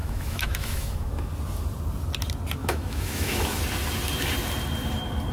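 Handling noise from a handheld camera on the move: a steady low rumble with several sharp clicks and knocks, and a faint steady high tone from about four seconds in.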